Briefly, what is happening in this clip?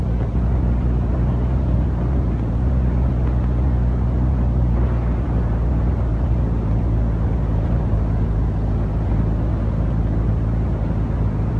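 A steady low engine drone, an engine or motor running at an even speed throughout.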